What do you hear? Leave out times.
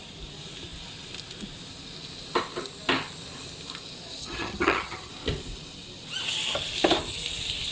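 Ground beef and oil starting to sizzle quietly in an enamelware stockpot.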